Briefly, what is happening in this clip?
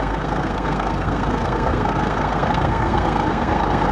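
British Rail Class 31 diesel-electric locomotive, with its English Electric V12 engine, running past at close range hauling a freight train, together with the wheels of its wagons on the rails. The sound swells as the locomotive draws level and eases off as the wagons follow.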